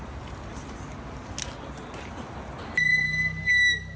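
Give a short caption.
Mitsubishi Lancer Evolution VI's turbocharged four-cylinder engine running.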